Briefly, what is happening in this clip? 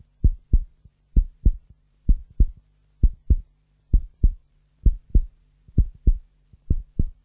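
Slow heartbeat.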